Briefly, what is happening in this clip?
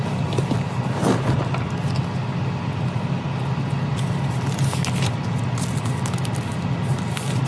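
Clear plastic binder sleeves crinkling and rustling as photocards are slid into their pockets and the pages are turned, with scattered soft ticks and taps. A low steady hum runs underneath.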